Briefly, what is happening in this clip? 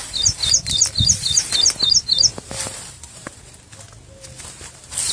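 A songbird singing four short phrases of quick, repeated high downward-slurred notes, over the rustle of cotton plants brushing past as someone walks through the crop.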